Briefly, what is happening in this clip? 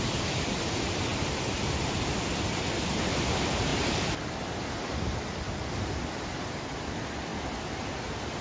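Rhine Falls' white water rushing as a steady, loud wash of noise.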